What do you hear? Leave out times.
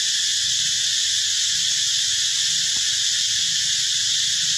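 Steady, unbroken high-pitched insect chorus that keeps an even level throughout.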